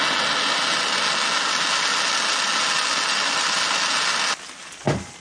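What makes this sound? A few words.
gas torch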